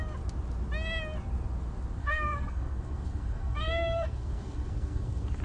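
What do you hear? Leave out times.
A hungry stray tortoiseshell-tabby cat meowing repeatedly.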